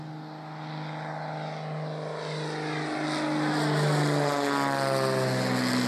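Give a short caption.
Single-engine V-tail Beechcraft Bonanza's flat-six piston engine and propeller climbing out after takeoff.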